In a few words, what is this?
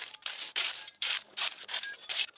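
gravel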